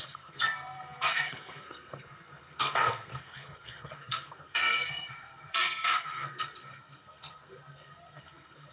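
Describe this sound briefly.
Prawn curry at a rolling boil in an uncovered metal pot on a gas burner, bubbling and popping.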